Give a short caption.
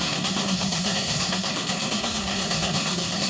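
Steam traction engine working hard on the belt, its exhaust chuffing fast and evenly up the stack.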